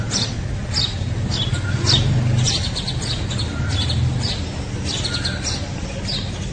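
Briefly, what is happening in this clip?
Small birds chirping in quick, repeated short notes over a low steady hum.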